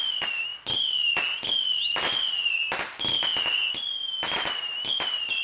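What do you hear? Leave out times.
A ground firework firing a rapid string of whistling shots.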